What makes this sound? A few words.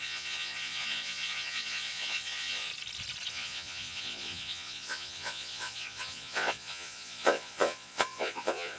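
frying wok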